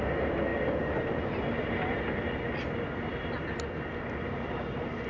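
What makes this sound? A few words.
steam locomotive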